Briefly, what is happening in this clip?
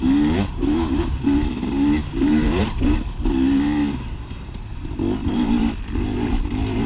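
250cc off-road racing dirt bike engine revving up and down constantly as it is ridden hard.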